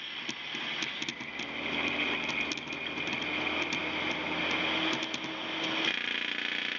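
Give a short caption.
Log truck's diesel engine pulling under load.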